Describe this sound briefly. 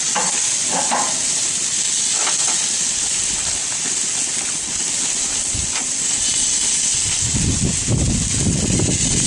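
Marinated chicken sizzling on the hot grates of a gas grill on high.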